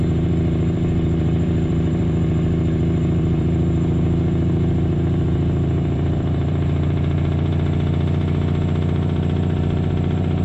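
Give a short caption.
Big-cube diesel engine of a semi truck heard from inside the cab, running steadily while it holds the truck back on the grade.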